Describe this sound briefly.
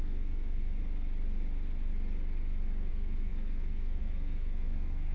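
Karosa B931E city bus heard from inside the passenger cabin: the engine runs steadily.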